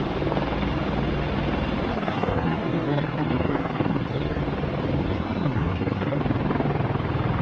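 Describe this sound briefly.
Army AH-64 Apache helicopters' rotors and twin turboshaft engines running steadily as they arrive and set down to refuel, a continuous low, heavy rotor noise with engine hiss above it.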